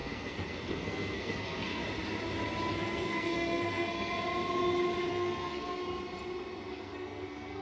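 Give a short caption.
Electric multiple unit local train running past on the rails: a steady rumble of wheels on track, with whining tones that slowly shift in pitch.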